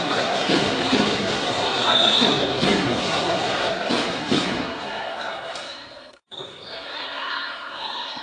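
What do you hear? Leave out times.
Volleyball being played in a large sports hall: the ball is struck repeatedly in sharp slaps and thuds, with players calling out and voices in the hall between hits.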